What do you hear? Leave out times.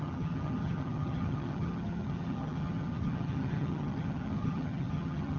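Steady low machine hum of café equipment, with a faint constant tone held above it.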